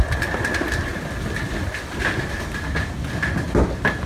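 Muffled handling noise of a phone held with its lens covered: scattered clicks and rubbing, with one louder knock near the end, over a faint steady high whine.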